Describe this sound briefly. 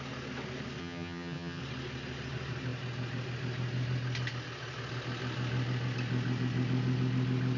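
Toyota Land Cruiser Troopy's diesel engine running at a low, steady idle as the vehicle reverses slowly right overhead.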